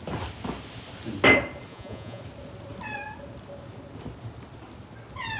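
A sharp knock about a second in, then a cat meowing twice, two short meows a couple of seconds apart.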